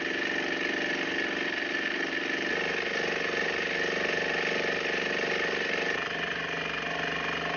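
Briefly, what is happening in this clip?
Mini lathe spindle turning an end mill held in an ER collet chuck, milling a flat on a metal workpiece clamped to the cross slide.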